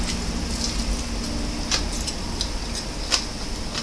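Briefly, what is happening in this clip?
A person biting and chewing a thick nori-wrapped sushi roll (ehomaki).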